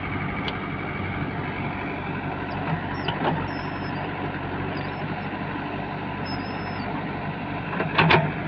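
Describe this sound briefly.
JCB 3DX backhoe loader's diesel engine running steadily while its rear backhoe digs soil, with a few sharp clanks from the bucket and arm.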